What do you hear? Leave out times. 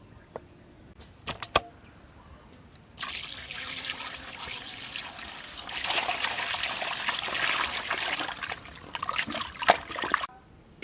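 Water pouring onto skinned field rats in a basin as they are rinsed.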